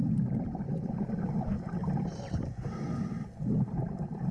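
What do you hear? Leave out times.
Scuba diver breathing through a regulator underwater.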